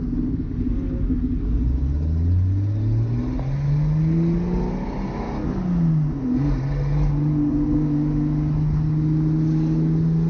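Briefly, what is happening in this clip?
Datsun 280Z straight-six engine and exhaust while driving, mostly holding steady cruising revs.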